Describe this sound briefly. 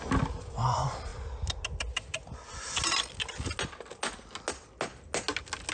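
Rocks and stones knocking and clicking as they are dug out by hand: many irregular sharp taps and cracks, some in quick clusters.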